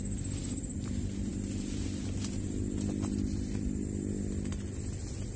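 A motor vehicle engine running steadily. It grows louder about halfway through and then eases off, like a vehicle passing nearby.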